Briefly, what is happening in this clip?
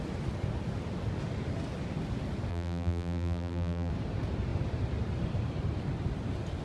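Niagara's Horseshoe Falls pouring into the gorge: a deep, steady, unbroken rush of falling water.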